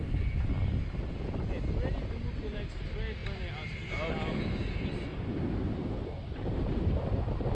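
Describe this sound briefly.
Steady, loud rushing of wind on the microphone of a tandem paraglider in flight, heavy in the low range.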